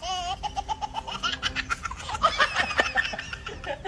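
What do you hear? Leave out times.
A brief falling whoosh.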